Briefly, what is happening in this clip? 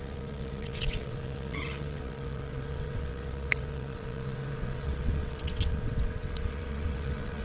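A motor hums steadily, with a low wind rumble on the microphone and a few light clicks scattered through.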